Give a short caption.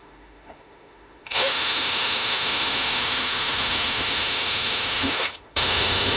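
Hand-held cordless drill running, drilling into the rivet area of a small diecast metal toy car body.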